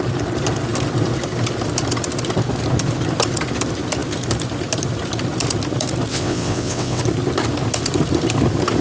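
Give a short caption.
Typing on a laptop keyboard: an irregular, continuous run of soft key clicks over a low, steady background hum.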